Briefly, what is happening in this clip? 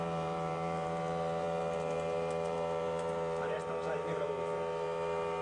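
Honda RC213V MotoGP V4 engine running on a test-bench dynamometer, holding a steady high speed.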